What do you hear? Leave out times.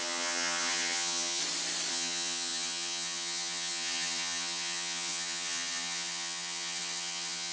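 Parkside PHD 170 C2 pressure washer running, its motor and pump humming under a loud hiss of water jetting from the Vario nozzle onto concrete.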